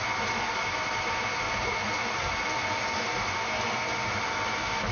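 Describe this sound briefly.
KitchenAid Artisan stand mixer running on low, a steady motor whine, with a flex-edge beater turning a butter and sugar mix in a glass bowl and a few faint knocks.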